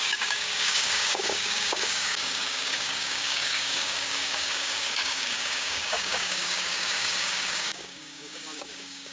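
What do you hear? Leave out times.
Food sizzling loudly as it fries in hot oil in a steel wok over a wood fire, with a metal ladle scraping and clinking against the pan as it is stirred.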